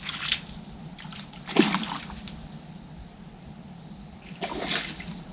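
A hooked tench splashing and thrashing at the surface in the margin as it is played: three short splashes, the loudest about one and a half seconds in.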